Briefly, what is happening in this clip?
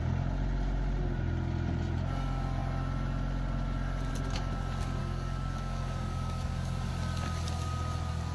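Small footsteps and knocks.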